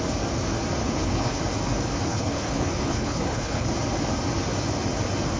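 Steady rushing air noise of a running fan or ventilation unit, with a low hum underneath and no change in level.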